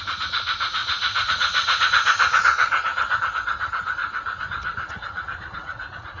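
Garden-scale model train, a small tank locomotive with coaches, running past close by with a rapid, even beat. It grows louder to a peak about two and a half seconds in as the locomotive passes, then fades as the coaches go by.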